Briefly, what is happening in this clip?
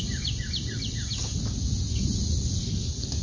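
Outdoor field ambience.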